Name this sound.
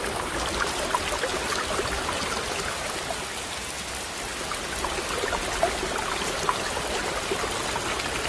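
stream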